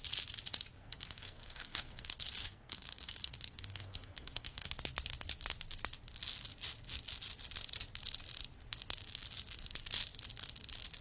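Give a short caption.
A necklace handled and rubbed, its parts clicking and rattling against each other in a dense, continuous crackle, broken by a few short pauses.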